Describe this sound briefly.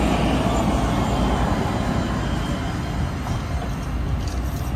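Orange Alstom Citadis tram passing at close range, its wheels rolling on the rails with a steady rumble.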